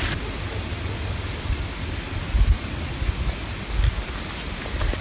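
Insects trilling in a steady high-pitched chorus that pulses with short breaks, with a few dull low thumps, the loudest about two seconds in.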